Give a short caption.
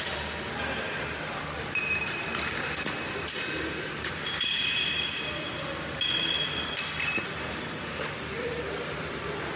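Barbells and weight plates clinking and clanking on a gym floor as a loaded bar is lifted and set down, about nine sharp metallic knocks with a few ringing briefly, over background voices.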